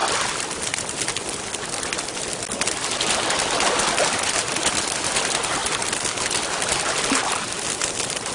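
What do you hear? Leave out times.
A wood campfire crackling.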